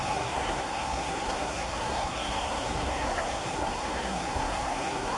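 Steady wetland ambience: an animal chorus holding one constant pitch, with faint short chirping calls scattered through it.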